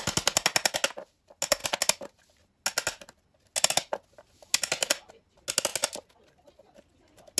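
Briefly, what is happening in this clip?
Hammer driving a steel chisel into lumps of dried chaga on a wooden board.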